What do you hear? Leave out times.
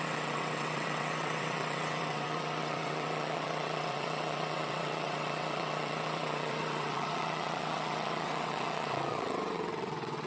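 A 5,000-watt portable generator's engine being pull-started on natural gas through a conversion kit: rope pulls.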